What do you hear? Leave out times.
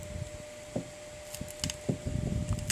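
Scattered clicks and light taps of plastic and glass parts being handled as a phone's touchscreen glass is prised off its display frame.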